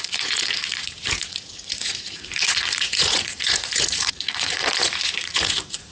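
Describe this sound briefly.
Monggle Factory Peach Relaxer clear slime being squeezed, folded and stretched by hand, giving dense crackling clicks with a couple of brief lulls.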